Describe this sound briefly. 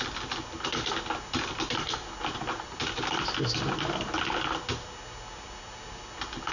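Computer keyboard typing in irregular bursts of key clicks with short pauses between, as code is typed into an editor.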